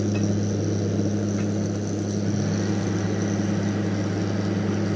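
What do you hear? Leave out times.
Truck-mounted borewell drilling rig running with a steady low drone.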